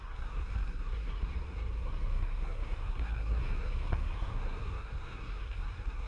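Motorboat underway: wind buffeting the microphone over a low rumble and water rushing and splashing along the hull. A single sharp click about four seconds in.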